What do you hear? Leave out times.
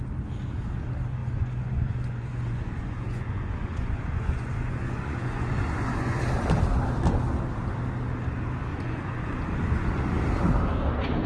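Street traffic heard with wind buffeting the microphone.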